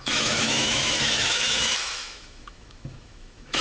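Cordless drill with a small bit drilling pilot holes into the wooden deck of a strip-built kayak: two short runs of under two seconds each, the second starting near the end, each a steady whine.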